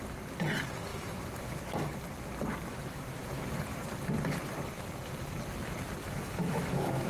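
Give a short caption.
Squid in a thick sauce simmering in a pan with a steady sizzle, while a metal spatula stirs it and knocks against the pan about a dozen times at irregular intervals.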